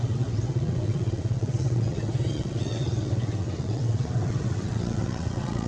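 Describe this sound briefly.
Steady low rumble of a motor vehicle engine running nearby, with a few faint short high-pitched chirps and squeaks over it.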